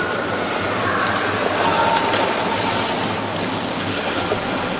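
Steady splashing and sloshing of swimming-pool water as a child swims.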